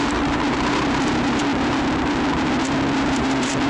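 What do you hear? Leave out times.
Quad bike engine running while riding along a road, loud, its note shifting up and down with the throttle.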